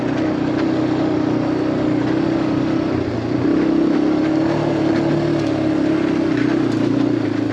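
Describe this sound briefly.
Farm motorbike engine running steadily at low speed, its pitch wavering a little as the throttle changes.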